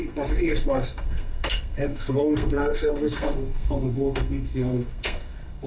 naar boven onder de molenkap zonder te malen - over molentermen als zwichten
molentermen in de nederlandse taal
9 July 2011, ~15:00